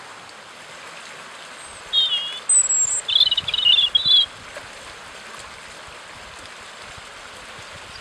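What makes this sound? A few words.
songbird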